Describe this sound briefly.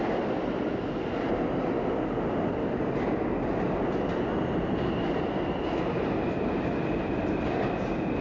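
New York City Subway E train moving along curved track.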